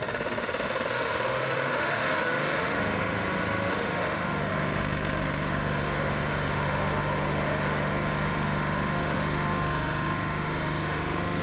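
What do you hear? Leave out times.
Kubota single-cylinder diesel engine of a two-wheel walking tractor running hard under load while hauling a laden trailer through deep mud.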